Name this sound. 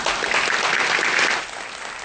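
applause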